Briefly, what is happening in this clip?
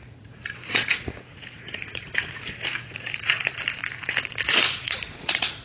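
Thin plastic packaging crinkling and tearing as a bag of water balloons is pulled open at the mouth: a run of small crackles and snaps.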